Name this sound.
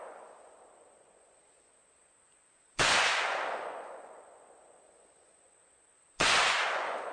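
rifle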